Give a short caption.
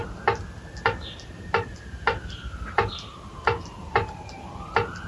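Chess app's move sound.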